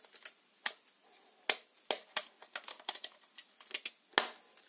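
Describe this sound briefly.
Plastic cover of a Phomemo P12 label printer being fitted back onto the body: an irregular series of sharp plastic clicks and taps.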